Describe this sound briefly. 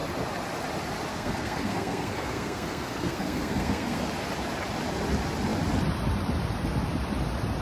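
Flash-flood water flowing down a street, a steady rushing noise.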